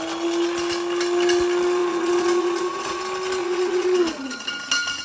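Electric blade coffee grinder, used as a spice grinder, running to break up dried star anise pods. The motor spins up quickly, runs steady for about four and a half seconds with a crackling rattle of the pieces, then winds down, falling in pitch, near the end.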